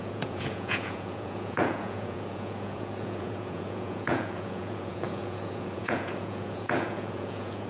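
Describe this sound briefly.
Kitchen knife cutting a tomato on a wooden chopping board: about a dozen sharp knocks at uneven intervals over a low steady hum.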